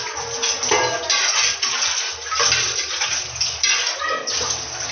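Tap water running into a kitchen sink while a knife and dishes are washed under it, with scattered knocks of utensils.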